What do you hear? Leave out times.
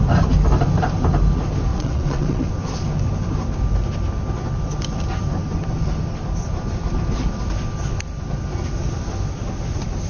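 Moscow monorail train running between stations, heard from inside the car.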